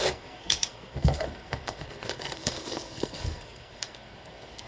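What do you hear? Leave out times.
Trading-card packs and cards being handled.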